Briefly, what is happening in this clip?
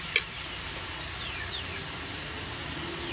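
Sliced vegetables sizzling steadily in a hot steel wok while a metal spatula stirs them, scraping and clacking against the wok.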